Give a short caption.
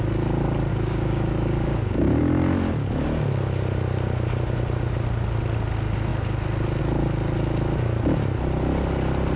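Engine of a handlebar-steered off-road vehicle running hard across sand dunes.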